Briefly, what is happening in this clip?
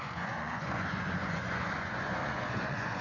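A field of motocross dirt bikes' engines running together, loud and steady.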